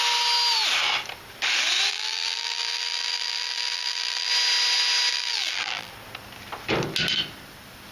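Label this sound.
electric chainsaw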